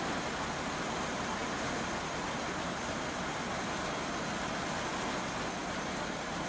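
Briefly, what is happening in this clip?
Burmeister & Wain seven-cylinder two-stroke marine diesel (DM742 VT2 BF90) running at a steady speed, heard up close beside its exhaust valve gear: a loud, dense, unchanging mechanical noise.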